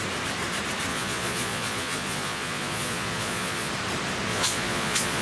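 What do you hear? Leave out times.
Small hand saw cutting through a green hazel stem, a steady rasping of the teeth in the wood.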